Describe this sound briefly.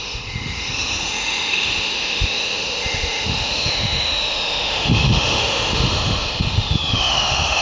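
Electric drive and gear whine of a 1/14-scale RC Komatsu WA470-6 wheel loader, rising and falling in pitch again and again as it drives and works its bucket. Gusts of wind rumble on the microphone a few times.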